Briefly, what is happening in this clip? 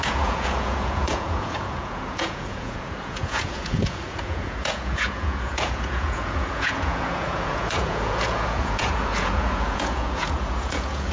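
Machete (cutlass) chopping into the husk of a dry coconut held in the hand, stripping the husk off.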